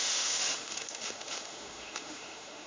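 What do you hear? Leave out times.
Balls of groundbait splashing into shallow water among reeds.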